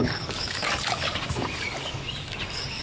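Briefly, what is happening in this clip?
A hooked fish being netted beside a small boat.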